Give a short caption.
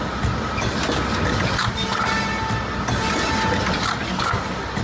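High-speed K-cup filling and sealing machine running.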